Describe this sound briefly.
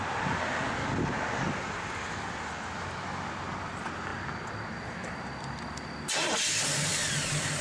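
1966 Chevrolet Malibu's 327 V8 idling through its dual exhaust.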